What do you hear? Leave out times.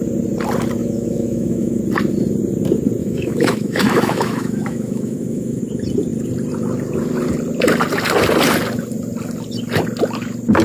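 Hooked giant snakehead thrashing and splashing at the surface beside the boat in several bursts.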